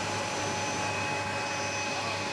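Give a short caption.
Chiller plant-room machinery running.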